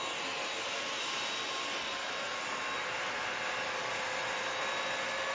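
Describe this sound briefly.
BISSELL CrossWave wet-dry vacuum running steadily as it vacuums and washes a tile floor: a continuous motor hum with a high, steady whine.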